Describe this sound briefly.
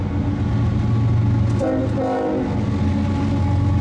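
Freight train led by GE diesel locomotives approaching with a steady low engine drone.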